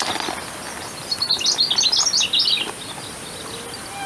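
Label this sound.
bird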